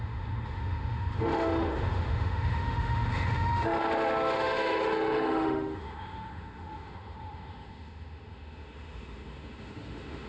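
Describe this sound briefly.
CSX freight diesel locomotive's air horn blowing four chords, long, long, short, long, the standard grade-crossing warning. A deep engine rumble runs beneath and drops away after the last blast, leaving a softer steady rolling noise of the passing train.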